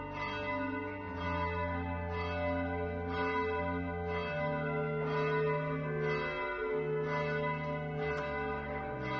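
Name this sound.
church bell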